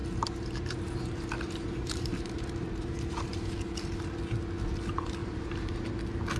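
Gloved hands wrapping cloth wiring-harness tape around an engine-bay wiring loom: scattered light clicks and rustles of the tape and wires, over a steady hum.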